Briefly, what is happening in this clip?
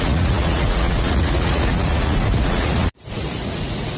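Waterfall crashing down into its pool: a steady, even rush of falling water.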